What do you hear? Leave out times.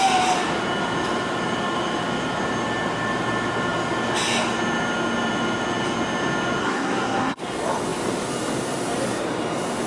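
Tobu 100 Series Spacia electric limited express arriving and braking to a stop: its traction motors whine in several pitches that glide and fall as it slows. A brief squeal and clicks come as it halts.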